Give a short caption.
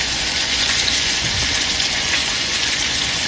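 Floured chicken breast shallow-frying in oil and butter in a skillet.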